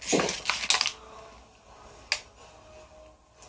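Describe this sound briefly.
Thin plastic water bottle crackling and crinkling as it collapses, crushed by suction while being drunk empty.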